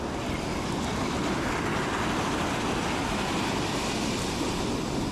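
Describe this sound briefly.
Steady wind buffeting the microphone over the wash of breaking surf.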